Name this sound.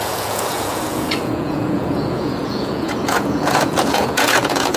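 tongs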